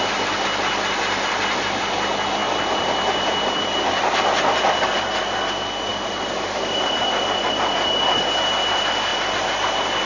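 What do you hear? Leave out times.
Handheld pet force dryer running: a steady rush of high-velocity air with a constant high motor whine. The air noise swells and eases as the nozzle is moved over the dog's wet coat.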